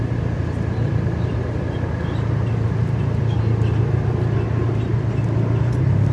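Engines of a line of utility bucket trucks and pickups running together, a steady low drone that grows slightly louder.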